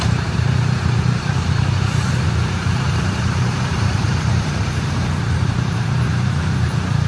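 Several motorcycle engines idling together in a steady low rumble.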